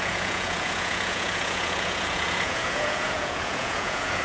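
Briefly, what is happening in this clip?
FDNY MERV 2 mass-casualty response bus running steadily as it drives along and away, after a stretch of quieter street traffic noise.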